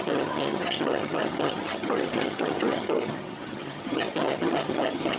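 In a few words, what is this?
batter stirring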